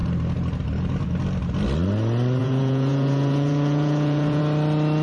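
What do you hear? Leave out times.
Turbocharged Dodge Viper V10 drag car idling steadily.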